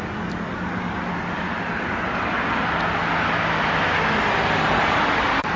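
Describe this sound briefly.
Road traffic on a city street.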